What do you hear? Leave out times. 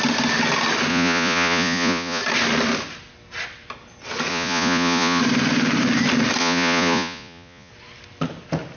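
Power drill with a 1-1/8 inch paddle bit boring burner holes through a gas forge's new liner.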